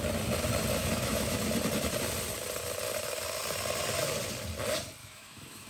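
Heavy-duty corded Craftsman drill turning a 7-inch hole saw through sheetrock, the motor running steadily under load. It stops about four and a half seconds in, with one brief burst near the end.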